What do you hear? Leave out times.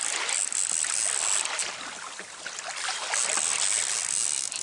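A fishing reel being cranked in long spells as a hooked fish is reeled in to the kayak, its gears whirring steadily, with wind and choppy water washing against the hull.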